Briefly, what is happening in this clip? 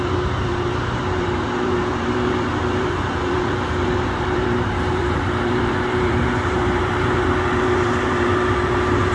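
Loram rail grinding train running along the track, its diesel power units giving a steady mechanical hum with a few held tones, growing louder as it draws near and passes close by.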